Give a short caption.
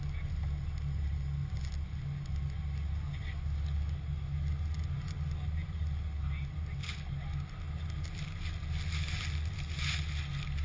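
Pickup truck on a Sno Trex rubber track system driving through snow, heard from a camera mounted on the truck's side: a steady low rumble with light clicks and scrapes here and there.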